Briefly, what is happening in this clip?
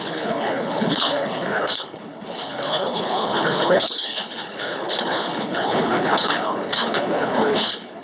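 Gunshots: many sharp reports at irregular intervals throughout, some louder than others.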